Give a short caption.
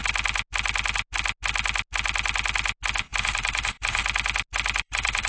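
Computer keyboard typing: rapid keystroke clicks in quick runs with brief pauses between them, in step with the caption being typed out.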